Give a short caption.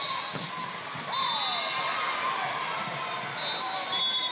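Volleyball rally in a gym hall: players and spectators calling out over each other.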